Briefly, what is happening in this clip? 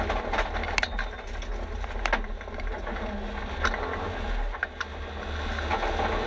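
Mitsubishi Lancer Evolution X's turbocharged 2.0-litre four-cylinder engine under hard driving, heard from inside the stripped, roll-caged cabin: a heavy low drone with road noise and many sharp clicks and rattles.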